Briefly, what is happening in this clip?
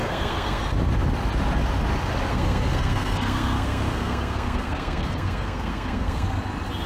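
Road traffic: motor vehicles' engines and tyres running steadily past.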